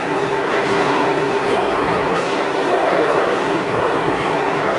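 Steady background noise with faint voices in it, with no distinct sound event.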